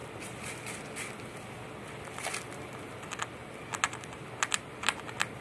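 Long-haired hamster gnawing at its cage bedding: faint, irregular crisp clicks, a dozen or so scattered through the stretch, over near silence.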